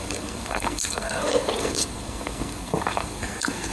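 Close-miked mouth sounds of eating a spoonful of borscht: chewing with scattered sharp, wet clicks of the lips and mouth, the loudest about one and two seconds in.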